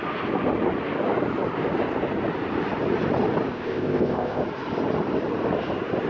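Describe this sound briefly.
Airbus A340-300's four CFM56 turbofan engines on final approach, a loud steady jet rumble as the airliner passes low overhead, with wind buffeting the microphone.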